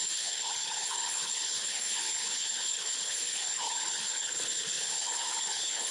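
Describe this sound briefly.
Forest ambience: insects drone steadily with a thin high whine.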